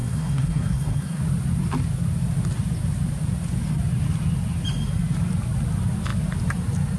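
Steady outdoor background of a low hum and a high hiss, with a few faint short clicks as a young macaque picks up and eats small bits of food.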